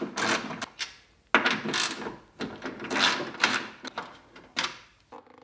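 Hand socket ratchet clicking in three or four quick runs of about a second each while two 10 mm bolts are undone, with single clicks and knocks between the runs.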